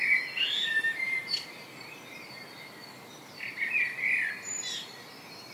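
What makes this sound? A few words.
birds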